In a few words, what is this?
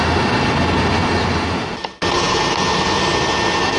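ambient noise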